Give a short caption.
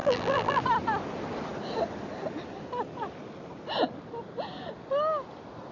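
Breaking surf washing in around people wading in shallow water.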